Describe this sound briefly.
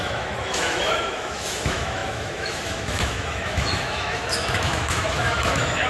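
A basketball bouncing and dribbling on a hardwood gym court, with short knocks throughout, in a large hall with reverberation.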